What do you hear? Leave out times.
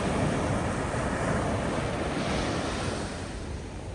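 North Sea surf breaking onto a sandy beach.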